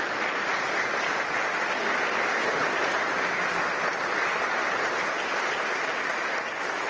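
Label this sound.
applause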